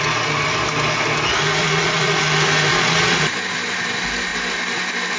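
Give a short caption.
KitchenAid Ultra Power stand mixer running with its wire whisk, beating gelatin and hot honey syrup into marshmallow: a steady motor whine with whisk noise.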